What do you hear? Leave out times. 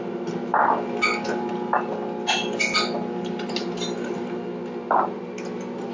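A glass vanilla extract bottle and a metal measuring spoon clinking as vanilla is measured out, with a few separate clinks and knocks.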